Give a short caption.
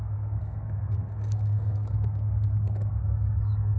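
Footsteps crunching on gravel, scattered clicks and crackles over a steady low hum.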